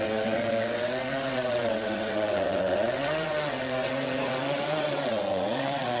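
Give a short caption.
Chainsaw engine running at high revs, its pitch repeatedly dipping and rising as the throttle changes.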